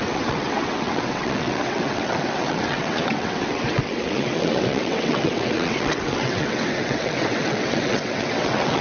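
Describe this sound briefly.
Steady rushing of a shallow, rocky river.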